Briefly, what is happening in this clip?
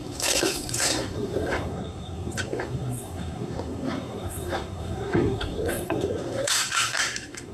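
Close-miked eating of fuchka (pani puri): crisp puri shells cracking as they are broken open and bitten, with crunching and chewing in between.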